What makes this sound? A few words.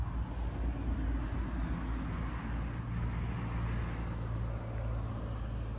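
traffic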